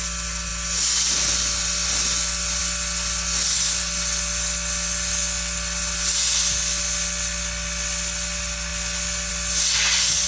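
Iwata Eclipse BCS airbrush spraying paint: a steady hiss of air with four louder spray bursts, each under a second, spaced a few seconds apart. A low steady hum runs underneath.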